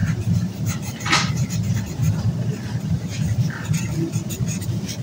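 Felt-tip marker writing, a few faint scratchy strokes, over a steady low hum.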